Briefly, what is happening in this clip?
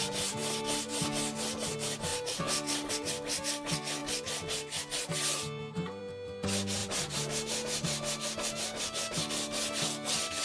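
Hand sanding block rubbed rapidly back and forth along split-bamboo fly-rod strips, sanding the enamel off the bamboo.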